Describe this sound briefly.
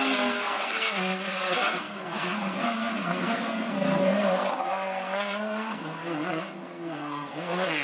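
Hyundai i20 R5 rally car's 1.6-litre turbocharged four-cylinder engine at hard throttle, revving up through a series of quick gear changes as the car drives past and away. The pitch climbs and falls back with each shift.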